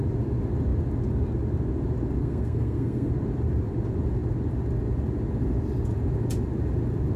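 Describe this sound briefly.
Airbus A320 cabin noise in flight: the steady rumble of the jet engines and the airflow past the fuselage.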